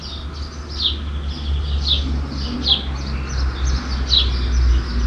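Birds chirping: a run of short, high, falling chirps every half second or so, over a low, steady rumble.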